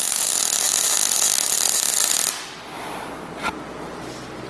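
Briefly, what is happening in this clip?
Wire-feed (MIG) welding arc crackling steadily as weld is laid on to build up a worn steel rerailing frog.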